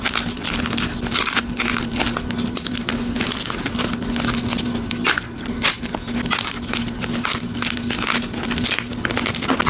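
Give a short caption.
Fresh gym chalk block crushed and crumbled between bare hands: dense crunching and crackling of the breaking chalk.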